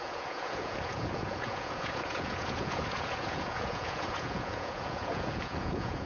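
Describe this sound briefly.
Water sloshing and splashing as a plastic gold pan is swirled and dipped in shallow river water, over the steady rush of the flowing river.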